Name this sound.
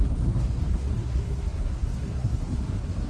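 rain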